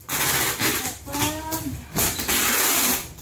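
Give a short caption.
Packing tape being pulled off the roll and pressed onto a cardboard box: a series of loud ripping screeches, one after another, with short pauses between pulls.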